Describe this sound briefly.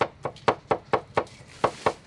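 Garlic being peeled by hand, with faint crackling of the papery skins, broken by a run of several sharp knocks on a wooden chopping board.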